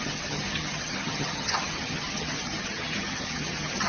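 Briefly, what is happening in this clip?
Steady trickling and splashing of water in a fishpond, with a few faint clicks.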